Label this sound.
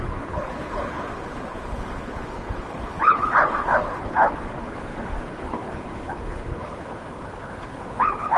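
dog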